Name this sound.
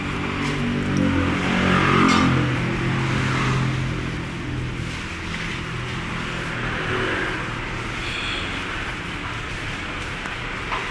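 bus engine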